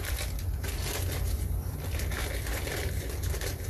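Paper seed packets in clear plastic bags crinkling and rustling as they are sorted through by hand, in irregular short rustles.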